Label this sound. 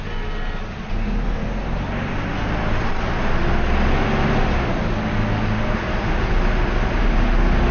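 vehicle horn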